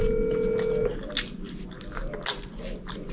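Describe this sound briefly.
Telephone ringback tone from a phone on speaker.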